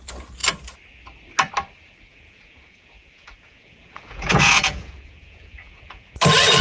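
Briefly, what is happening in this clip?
A few light clicks from the handlebar controls of a walk-behind tractor.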